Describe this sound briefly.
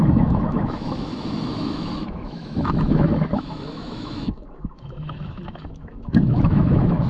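Scuba diver breathing through a regulator underwater: a hiss on each inhale.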